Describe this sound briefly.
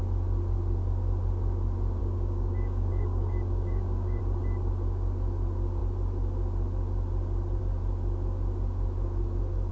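Steady low rumble of an idling engine with a fast, even throb.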